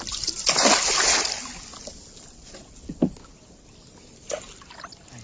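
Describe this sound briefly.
Water splashing and sloshing at a chicken bait hanging on a chain in the water beside a wooden boat.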